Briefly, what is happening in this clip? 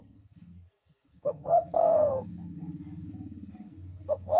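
Spotted dove cooing in its cage.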